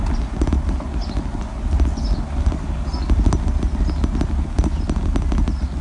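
Bicycle rolling over brick paving, with a steady low rumble and many irregular sharp clicks and rattles as the tyres cross the pavers.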